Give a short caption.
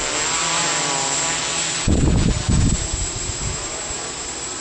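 X525 quadcopter's electric motors and carbon fiber propellers buzzing, the pitch rising and falling as the throttle changes.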